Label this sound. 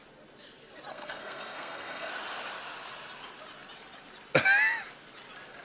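laughter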